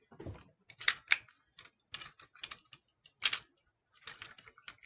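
Plastic clicks and rattles from an Optimus Prime transforming action figure being handled, its parts clicking irregularly in quick clusters as they are moved, with a soft bump about half a second in.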